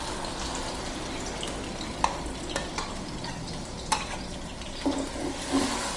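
Ground onion frying in hot ghee in a pot, a steady sizzle. A few sharp clinks of the stirring spoon against the pot come through it.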